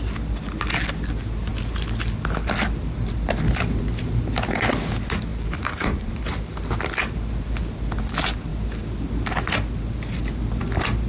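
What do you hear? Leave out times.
Hands working sticky slime out of a plastic heart-shaped mold and setting it into a glass dish.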